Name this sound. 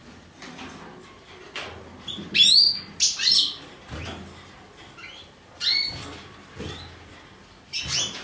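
goldfinch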